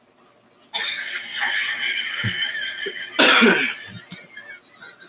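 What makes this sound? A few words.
cough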